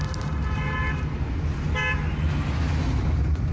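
Car engine and road noise rumbling steadily inside the cabin as the car pulls away in second gear with the clutch fully released. A vehicle horn sounds over it: a fainter honk lasting about a second near the start and a short, sharp toot about one and a half seconds in.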